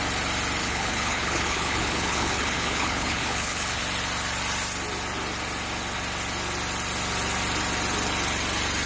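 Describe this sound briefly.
Small diesel engine of a pressure washer running steadily, with the hiss of the high-pressure water spray.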